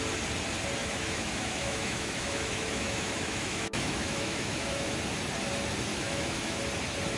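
Steady rush of a swollen waterfall and river rapids in high flow, with a momentary break about three and a half seconds in.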